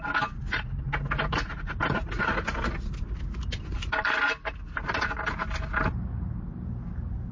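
Metal parts clinking and rattling against each other in a quick irregular run of sharp clicks with short ringing, which stops about six seconds in, leaving a low hum.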